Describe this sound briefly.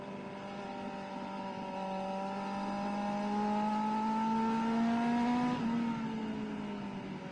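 Kawasaki Z900 inline-four running under way through an SC Project CR-T slip-on exhaust with the under-engine pre-silencer box ("bread box") removed. The engine note holds fairly steady and climbs slowly.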